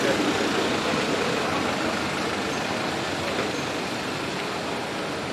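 Road traffic: a vehicle running past, its noise slowly easing off.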